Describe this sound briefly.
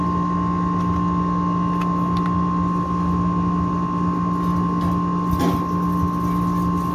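Steady hum of running machinery, with a constant high whine over it. Scattered metal clanks and knocks come from an air-conditioner condenser unit being handled.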